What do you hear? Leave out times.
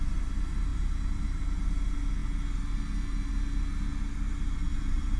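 Airbus H125 (AS350) helicopter in flight, heard from inside the cockpit: a steady low rotor and engine rumble with a faint steady whine above it, the helicopter working under a heavy sling load.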